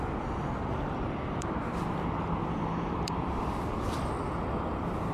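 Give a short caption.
Steady rush of distant road traffic, with faint engine hum coming and going and a few sharp clicks.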